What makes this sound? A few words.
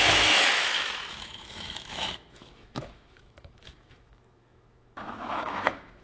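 jigsaw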